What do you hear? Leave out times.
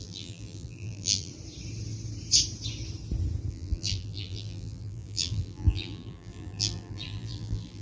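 A bird chirping over and over.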